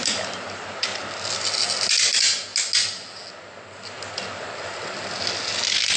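Pull-back toy car's spring motor: a rapid ratcheting whir of its little gears as the car is dragged back on the tile floor, and again as it is let go and runs across the floor. Brief whirring bursts come at the start, about two seconds in, and about five and a half seconds in.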